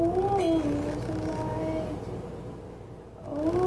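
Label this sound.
dishes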